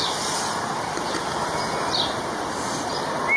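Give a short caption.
Young barn owl's hissing, rasping begging call, the 'snoring' of a barn owl chick.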